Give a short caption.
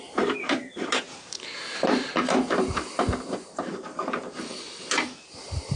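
Bolts on a cylinder mower's side inspection cover being done up with a screwdriver: a string of irregular clicks, taps and short scrapes of the tool on the fittings.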